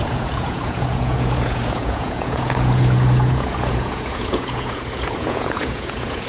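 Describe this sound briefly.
Shallow creek trickling over rocks, a steady soft babble of water.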